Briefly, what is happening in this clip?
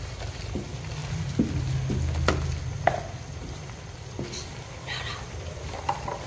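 Sliced onions and whole spices sizzling in hot oil in a wok.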